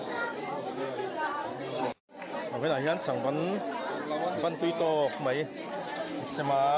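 Several people talking at once in lively, overlapping chatter. The sound drops out completely for a moment about two seconds in.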